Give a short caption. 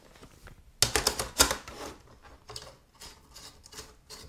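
A plastic embroidery hoop being unclipped and the project pushed out of it, with stiff stabiliser and vinyl crackling.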